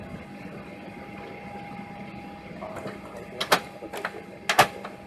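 Steady hum inside a Boeing 737-800 cabin standing at the gate, with a steady tone through it. A little past halfway, several sharp mechanical clacks sound, some in quick pairs.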